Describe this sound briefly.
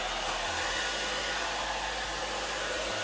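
Handheld hair dryer running steadily on its low setting, its air blowing wet acrylic pour paint outward across the canvas to open up the blooms and cells.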